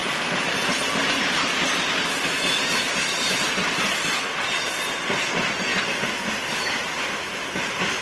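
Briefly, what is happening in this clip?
Dutch electric passenger train rolling over station pointwork: a steady rumble of wheels on rail with faint high wheel squeal and a few clicks over rail joints.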